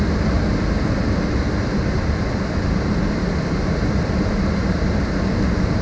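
Steady flight-deck noise of a Boeing 737-800 on short final approach: an even rush of airflow over a low hum, unchanging throughout.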